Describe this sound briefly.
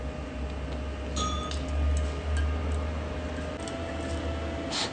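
Arc-welding machine humming, with two spells of stick-welding arc crackle.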